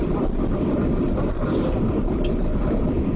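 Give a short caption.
Steady low rumble of a Boeing 777 airliner, heard inside the passenger cabin as it rolls along the ground after landing.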